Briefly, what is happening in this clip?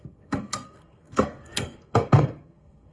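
Hard plastic and metal parts clattering as they are handled.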